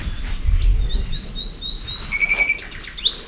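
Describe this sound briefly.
Free-range chickens clucking in short, scattered calls.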